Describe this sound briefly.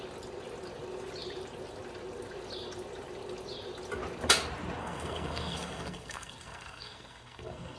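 Electrolux Turbo Economia 6 kg (LTD06) top-loading washer filling through its softener inlet.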